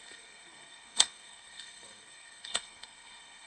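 A hand hoe chopping into the soil with two sharp strikes about a second and a half apart, the first louder.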